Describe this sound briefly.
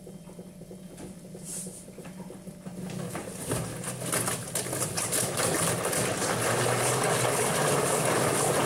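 LG front-loading washing machine tumbling wet towels with its door open: motor hum, with water and cloth sloshing and slapping in the drum.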